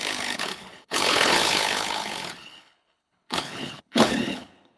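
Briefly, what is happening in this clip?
A handheld power tool run in about a dozen short, loud bursts that start abruptly, as fasteners on the car's underside are worked loose.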